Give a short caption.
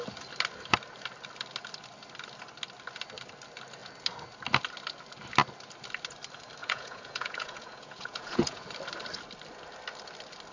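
Underwater ambience heard through a submerged camera: a steady hiss with scattered, irregular sharp clicks and crackles, some much louder than others.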